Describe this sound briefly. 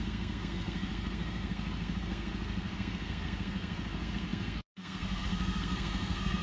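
Jawa 42 Bobber's single-cylinder engine idling steadily through its dual exhausts, heard close to the exhaust outlets. The steady running is broken by three brief dropouts.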